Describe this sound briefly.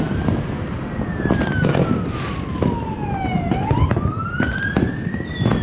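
Dense crackling and popping of fireworks going off.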